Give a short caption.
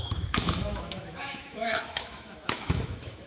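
Badminton play on a wooden gym floor: sharp racket hits on the shuttlecock mixed with thudding footsteps and shoe squeaks.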